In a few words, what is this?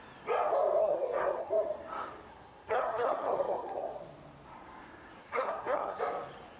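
dog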